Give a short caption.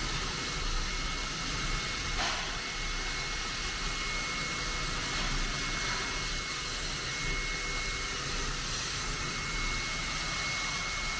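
Steady hiss of steam escaping around the cylinders and running gear of a standing steam locomotive, NSWGR D59-class 2-8-2 No. 5917.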